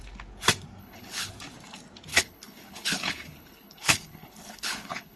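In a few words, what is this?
knocking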